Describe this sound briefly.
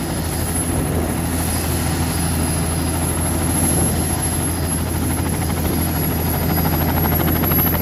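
Bell 206 JetRanger helicopter running on the pad at full power just before lift-off: its turbine and spinning rotors make a steady low drone with a thin high whine over it.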